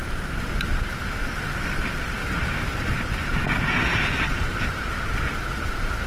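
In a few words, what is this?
wind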